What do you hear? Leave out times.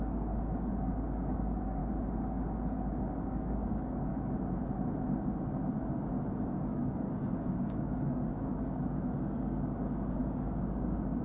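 Steady cabin drone of a Boeing 767-300ER in cruise: engine and airflow noise heard from inside the passenger cabin, even throughout.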